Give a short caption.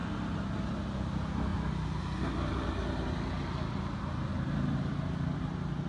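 Motor vehicle engine running steadily.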